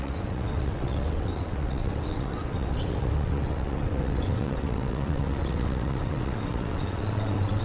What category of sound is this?
Soundscapes > Urban